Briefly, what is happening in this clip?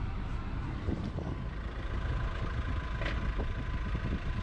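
Suzuki Vitara's engine running at low speed as the car creeps over a grassy field, heard from inside the cabin.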